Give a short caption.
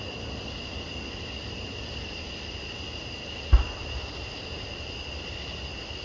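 Aerial firework shells bursting at a distance: about ten sharp booms at uneven gaps.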